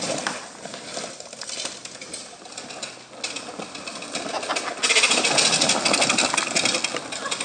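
Mini bike tyres rolling and skidding over a loose dirt trail: a dense crunching, crackling noise of grit under the wheels, loudest for a couple of seconds a little past halfway.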